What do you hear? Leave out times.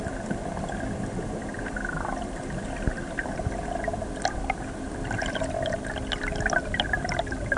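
Sea heard underwater.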